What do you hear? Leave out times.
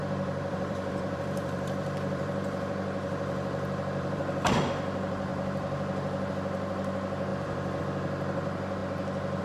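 John Deere 120 excavator's diesel engine running steadily while the stick is lowered onto a shop-built adapter for a test fit. There are a few sharp knocks.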